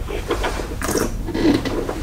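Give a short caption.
A wine taster sipping red wine and working it in the mouth: a series of faint slurps and wet mouth sounds as air is drawn through the wine.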